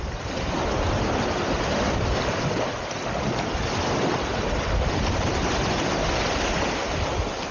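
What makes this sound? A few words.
ocean waves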